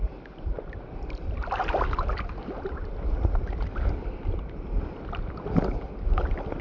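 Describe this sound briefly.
Water lapping and sloshing against the hull of a small wooden outrigger boat, in irregular swishes.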